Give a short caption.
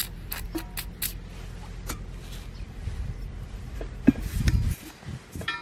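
Scattered clicks and knocks of gloved hands working a rubber snap-in valve stem into a steel wheel rim.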